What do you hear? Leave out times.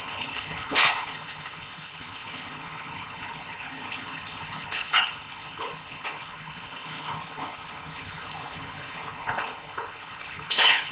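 Slotted metal spatula scraping and clanking against a metal wok while mustard greens are stir-fried, over a steady frying sizzle.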